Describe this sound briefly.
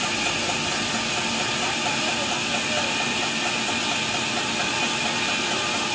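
Large vertical band saw ripping lengthwise through a big log as it is pushed through the blade: a steady, loud hiss of the blade in the wood over the saw's continuous machine hum.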